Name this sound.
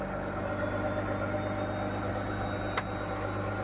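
boat engine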